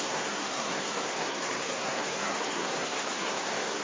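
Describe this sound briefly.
Steady, heavy rain: a dense, even hiss with no thunder.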